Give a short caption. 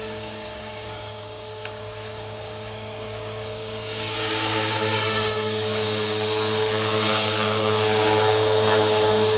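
Align T-Rex 450 Pro electric RC helicopter flying, its motor and rotor making a steady whine.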